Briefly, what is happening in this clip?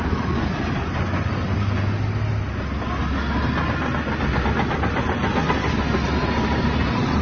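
Shantui bulldozer's diesel engine running steadily.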